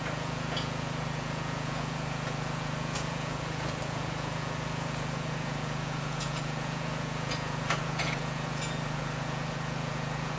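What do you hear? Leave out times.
A steady low mechanical hum at an even level, with a few faint clicks.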